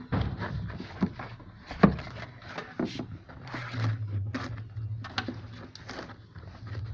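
Hands pushing a bundle of wires under a car's plastic interior trim along the door sill: irregular rustling with sharp plastic clicks and taps, the loudest about two seconds in.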